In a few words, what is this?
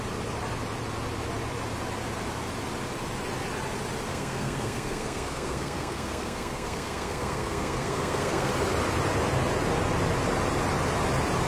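embroidery machine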